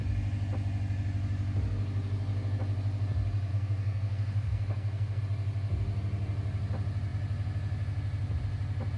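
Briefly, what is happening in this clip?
2012 Subaru WRX STI's turbocharged 2.5-litre flat-four (EJ257) idling steadily.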